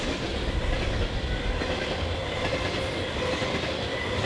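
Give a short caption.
Diesel freight locomotive's air horn sounding a chord: a short blast.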